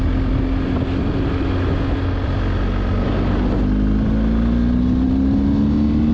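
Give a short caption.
A vehicle's engine under way, its pitch climbing and dropping back several times, over a steady low hum and wind and road noise.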